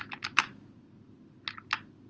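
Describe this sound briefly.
Calculator keys being pressed: faint, quick irregular runs of clicks.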